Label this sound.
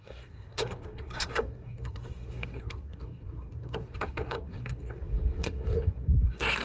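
impact wrench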